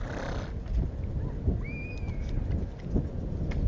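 Horse grazing right at the microphone: a breathy snort about half a second in, then a few dull low thuds as it moves.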